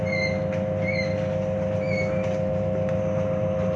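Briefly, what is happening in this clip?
Quail chicks peeping.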